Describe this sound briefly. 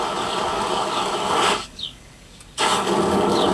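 Optimus 8R petrol stove's burner running with a steady rushing hiss.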